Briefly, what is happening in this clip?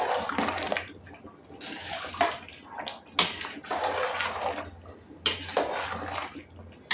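Chicken biryani rice boiling in water in a large pot while it is stirred with a ladle.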